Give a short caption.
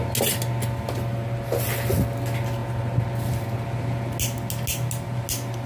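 Scattered small clicks, taps and rustles of hands handling wires and small tools on a workbench, over a steady low hum.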